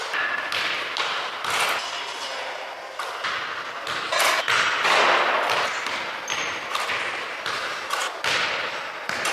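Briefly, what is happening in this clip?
Basketball bouncing on a hardwood gym floor in a string of irregular thuds, with shots striking the backboard and rim. Each impact echoes around the large empty gym.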